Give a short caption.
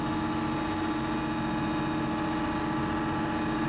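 Engine of a small passenger boat running steadily under way, a loud continuous drone with several steady tones.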